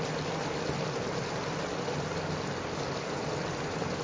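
Steady hiss of a pot of chicken curry simmering on a gas stove.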